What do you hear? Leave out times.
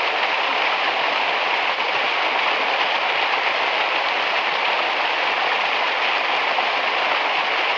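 Small waterfall splashing over rocks: a steady, unbroken hiss of falling water.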